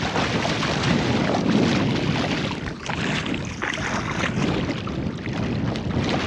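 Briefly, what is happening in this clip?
Water splashing as a hooked conger eel thrashes at the surface alongside a small boat, with wind buffeting the microphone and scattered knocks.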